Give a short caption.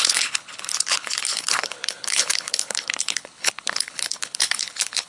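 Foil booster-pack wrapper of a Pokémon trading card pack crinkling and tearing as it is worked open by hand, a dense run of sharp crackles.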